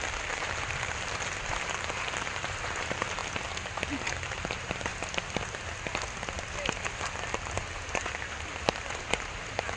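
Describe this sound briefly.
Steady rain falling, with many sharp drop hits ticking on the umbrella overhead.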